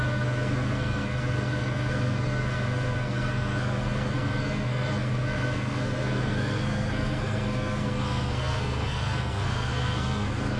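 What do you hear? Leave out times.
Valtra N 121 tractor engine running steadily at working speed, heard from inside the cab, while it drives the Claas Corto 290 FN front mower and JF SB 2802 rear mower through the power take-off. The hum is even, with no revving or breaks.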